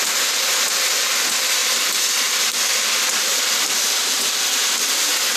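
Drum carder being turned with a brush tool held against the alpaca fiber on its toothed drum, slicking the fiber down: a steady, even hiss with no pauses.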